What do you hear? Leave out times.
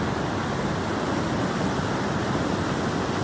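Storm-swollen, muddy creek rushing and pouring over a flat rock crossing.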